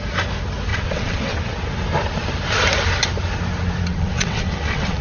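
Screw extractor being turned in the rusted ABS sensor bore of a Ford F-150 steering knuckle to dig out the stuck remains of the old sensor: faint metal scraping and scattered clicks, with a louder scrape about two and a half seconds in, over a low steady hum.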